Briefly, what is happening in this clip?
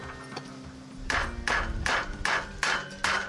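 Hammer blows on a wooden 2x4 door frame.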